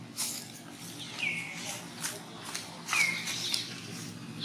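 Three short, high animal calls about a second and a half apart; the first two each slide down in pitch to a brief held note. Scattered sharp clicks and rustles sound between them.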